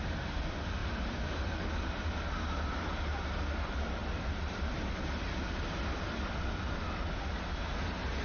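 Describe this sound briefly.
A train passing close by.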